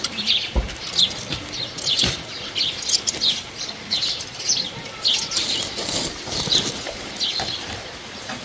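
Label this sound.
birds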